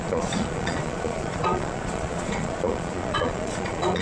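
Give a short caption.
Wooden spatula stirring onion-tomato masala in a stainless steel pot, with irregular scrapes and knocks against the metal over a steady sizzle. The spice powders are frying in the oil, which sticks quickly if not kept moving.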